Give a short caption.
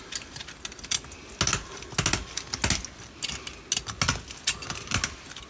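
Irregular clicks, clinks and knocks of a wrench and hands working a fitting on a water pipe.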